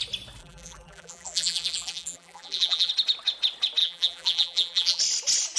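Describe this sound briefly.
A small songbird singing in long, fast, harsh trills.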